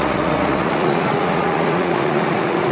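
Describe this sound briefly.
Mack dump truck's diesel engine idling steadily.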